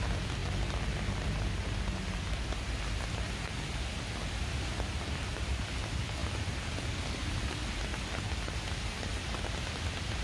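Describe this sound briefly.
Heavy downpour: a dense, steady rush of rain with many single drops ticking through it.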